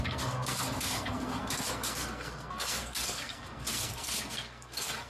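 Irregular wooden clacking of narrow-strip kente looms being worked, about three or four knocks a second from beaters and heddles.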